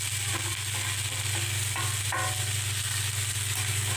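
Onion dosa frying on a hot iron tawa just after being flipped: a steady sizzling hiss. About two seconds in there are two short taps of the spatula, and a steady low hum runs underneath.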